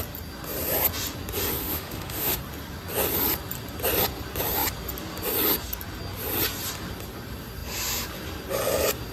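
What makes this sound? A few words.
pencil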